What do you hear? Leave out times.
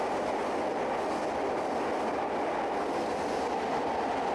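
Steady wheel and track noise inside a CTA 2600-series rapid-transit car running at speed through a subway tunnel.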